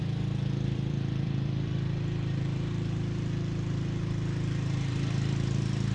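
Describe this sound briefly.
Cub Cadet XT1 riding lawn mower engine running steadily at an even speed.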